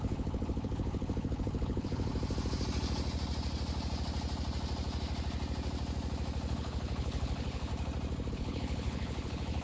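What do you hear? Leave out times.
Homemade table circular saw running steadily with its drive motor, ripping a teak beam.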